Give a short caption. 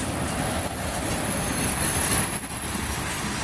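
Freight cars of a mixed freight train rolling past at close range, steel wheels clattering steadily over the rail joints.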